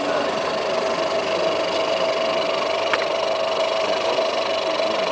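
Twin-belt conveyor's electric drive motor running, a steady hum with a constant mid-pitched whine, and a single click about three seconds in.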